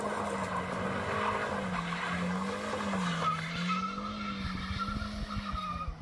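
Truck engine running hard at a steady pitch that wavers slowly up and down, with a thin high squeal coming in about three seconds in.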